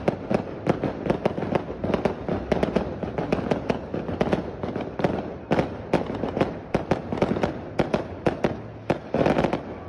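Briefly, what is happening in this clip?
Aerial fireworks going off in a dense barrage.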